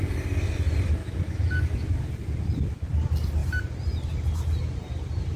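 A steady low rumble with birds chirping, and two short high peeps about two seconds apart.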